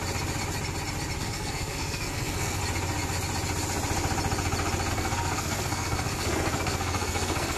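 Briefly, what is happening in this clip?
Motor-driven paddy thresher running steadily at speed while bundles of rice stalks are fed into its drum.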